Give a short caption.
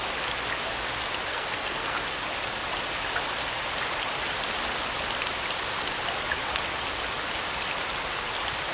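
Recorded soundscape of steady falling rain: an even hiss with scattered drops ticking.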